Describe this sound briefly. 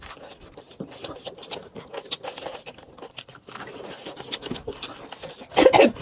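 Crunching and chewing on cooked corn on the cob: scattered small crackles.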